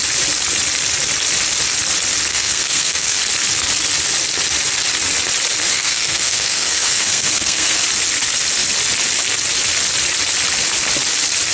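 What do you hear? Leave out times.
Chicken pieces sizzling steadily as they fry in hot, bubbling oil in a steel wok.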